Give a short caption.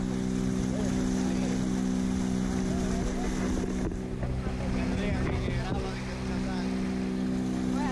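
Motorboat engine running at a steady pitch.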